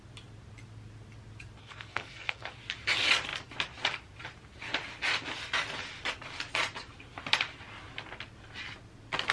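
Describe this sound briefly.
A few faint clicks.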